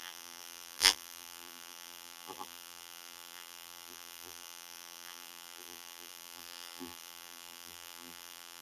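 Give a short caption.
Small, sparse clicks and taps of steel tweezers and tools on an Omega cal. 344 watch movement as a bridge is taken off, over a steady faint hiss.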